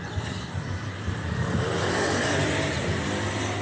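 Motorbike engine speeding up, its pitch rising about halfway through and then holding, over steady road and wind noise.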